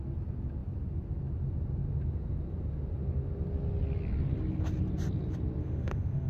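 Steady low rumble of engine and road noise inside the cabin of a Suzuki Ertiga driving slowly. A few sharp clicks come between about four and a half and six seconds in.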